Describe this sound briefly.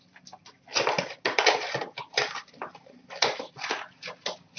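Trading card packs and their cardboard box being handled: irregular crinkling and rustling of foil pack wrappers with light taps and clicks, in uneven bursts.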